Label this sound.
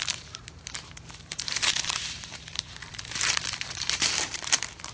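plastic packaging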